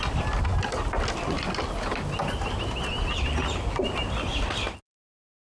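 Dog paws and claws knocking and tapping on wooden porch steps, in irregular single knocks. About one and a half seconds in, a bird gives a rapid trill of high chirps. The sound cuts out completely for about a second near the end.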